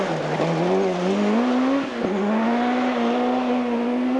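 Group B rally car engine pulling hard at high revs: the pitch climbs, drops sharply about two seconds in as it shifts up, then holds high.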